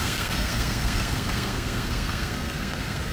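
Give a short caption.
Wet-street traffic: a low rumble, with the hiss of tyres on rain-soaked pavement as cars and motorbikes pass.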